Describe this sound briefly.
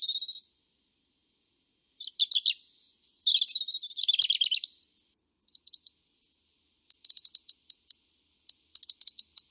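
European robin singing.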